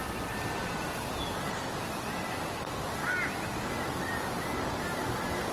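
A putter striking a golf ball once on a putt: a single short, sharp click about two and a half seconds in.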